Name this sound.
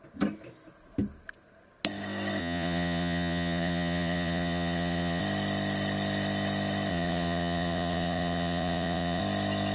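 hot air station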